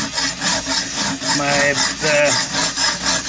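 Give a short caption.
A coarse 200-grit diamond stone on a guided sharpening system is stroked quickly back and forth along the edge of a 5160 carbon-steel knife blade, making a rapid, rasping scrape of steel on diamond. This is the coarse stage of setting the edge, worked until a burr forms.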